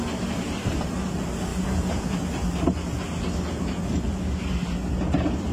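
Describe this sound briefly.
Log flume lift-hill conveyor hauling the boat up the incline: a steady mechanical rumble and hum with rapid clattering.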